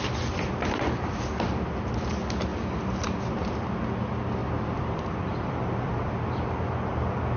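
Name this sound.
paper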